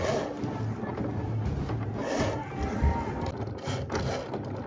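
Cricut Maker 3 cutting machine running, its motors whirring as the carriage and rollers work the blade over a vinyl sheet on the cutting mat. A single thump about three seconds in.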